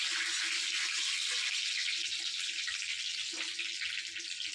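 Tempering spices sizzling in hot oil in an iron kadai: curry leaves, fenugreek, mustard seeds and asafoetida frying as a steady hiss that eases off slightly. A few light spatula scrapes against the pan.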